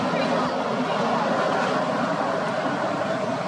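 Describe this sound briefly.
Steady outdoor background noise.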